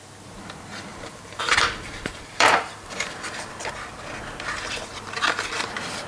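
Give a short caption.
Hands working a cardboard box insert to free a compartment: scattered scrapes and brief rustles of cardboard, with a few sharp clicks.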